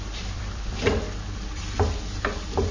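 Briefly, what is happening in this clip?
Wooden spoon stirring diced turkey and onion in a stainless steel pan.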